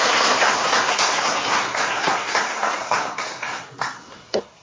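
A small group applauding, the clapping loudest at first and dying away over about four seconds. A single sharp tap sounds near the end.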